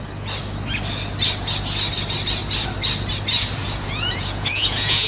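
Birds calling: a run of short, harsh high calls, then a few quick rising chirps near the end.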